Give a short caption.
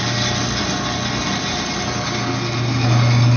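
Chamberlain chain-drive garage door opener running with the door disconnected: a steady motor hum as the chain pulls the trolley along the rail.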